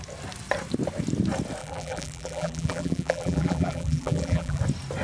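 Spatula stirring and scraping chopped garlic frying in a non-stick pan, with short scraping clicks. A cow moos near the end.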